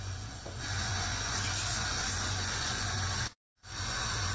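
Oil heating in a wok on a hob: a faint steady hiss over a low hum, broken by a moment of total silence about three and a half seconds in.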